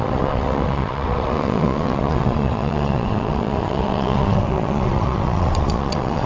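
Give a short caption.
Steady rumble of riding a 48 V fat-tire e-bike along a sidewalk, with road traffic passing on the adjacent street.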